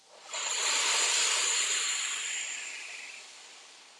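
A woman's long, slow, deliberate out-breath close to the microphone, a soft hiss that starts about half a second in and fades away over about three seconds.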